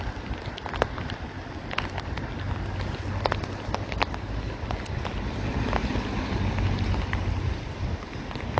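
Wind buffeting the microphone as an uneven low rumble, with scattered light ticks.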